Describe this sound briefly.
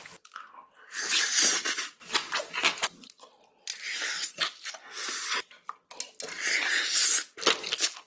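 Close-miked eating sounds: a person chewing and crunching mouthfuls of food in irregular, wet bursts.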